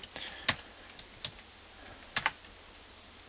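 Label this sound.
computer mouse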